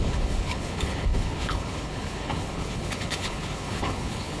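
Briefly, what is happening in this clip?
Aluminium Subaru EJ20 engine block half being handled and turned over on a workbench.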